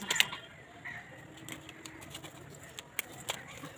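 Pigeon cooing in low, soft calls, with scattered clicks and taps of hands working soil around a plastic plant pot.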